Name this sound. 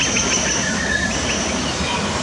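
bird calls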